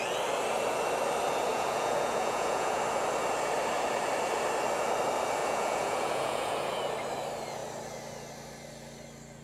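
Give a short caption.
A magnetic drill press runs a 3/4-inch hole saw through steel plate.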